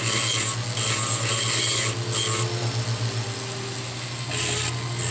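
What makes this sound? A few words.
rotary tool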